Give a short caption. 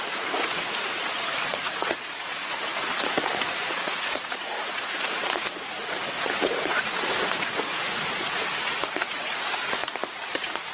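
Steady rain falling on leaves and leaf litter, with many sharp separate drop impacts.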